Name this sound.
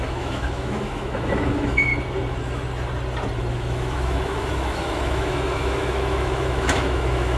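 excavator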